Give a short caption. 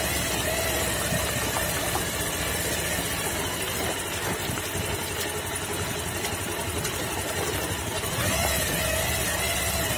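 Motorcycle engine running steadily while riding over a rough dirt track, with a constant rush of wind and road noise.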